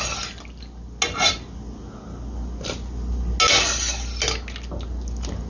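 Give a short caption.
A metal spoon knocking and scraping against a stainless steel pot as boiled tomatillos are scooped out of the cooking water, in a handful of separate clatters.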